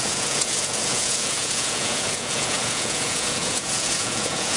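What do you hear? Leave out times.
Heavy rain falling steadily, mixed with the rushing of a river in flood.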